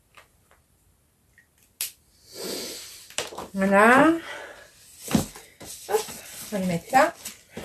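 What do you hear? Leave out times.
Plastic-sleeved cross-stitch kits crinkling and rustling as they are handled and sorted into a plastic storage box, in two spells.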